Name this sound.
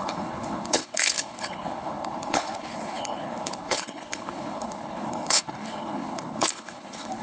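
hatchet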